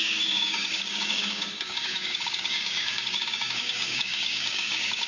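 Light metal clicking and rattling from a small gear being handled and turned on its shaft at the open front of a diesel engine block. A steady, loud hiss runs beneath it throughout.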